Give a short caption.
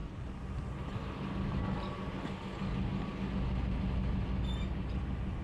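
Pickup truck towing a jet-ski trailer, driving slowly: a steady low rumble of engine and tyres, heard through the open passenger window.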